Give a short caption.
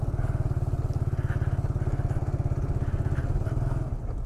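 Motorcycle engine running steadily while being ridden on a rough forest trail.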